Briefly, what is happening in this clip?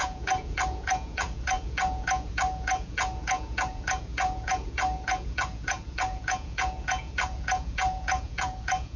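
Ticking of a Seiko Corona Bi-Tone hand-wound mechanical alarm clock: its escapement runs in a rapid, perfectly even tick-tock, each tick with a slight metallic ring.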